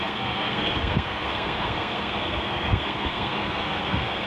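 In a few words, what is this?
engine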